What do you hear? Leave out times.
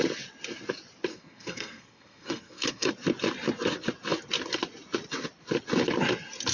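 A tightly taped package being torn open by hand.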